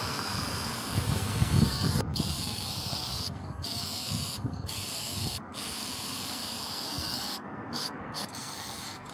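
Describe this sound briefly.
Aerosol spray paint cans with wide fat caps hissing in spurts of varying length as graffiti is sprayed.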